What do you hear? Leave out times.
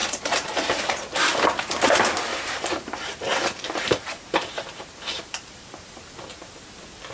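Plastic courier satchel crinkling and rustling as it is cut open and handled.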